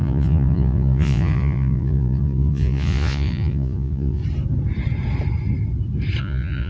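Low, steady rumble of a freight train's diesel locomotives pulling away and slowly fading, heard muffled from inside a car, with a few brief higher-pitched noises over it.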